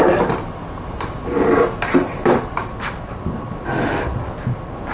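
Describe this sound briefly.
Hands handling a laser printer's fuser assembly and parts on a workbench: several sharp plastic-and-metal clicks and knocks.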